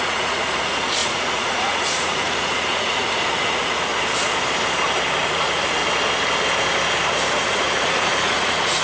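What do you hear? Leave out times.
Heavy truck engine running steadily as it moves a loaded boat trailer down a launch ramp, growing slowly louder, with a few faint ticks.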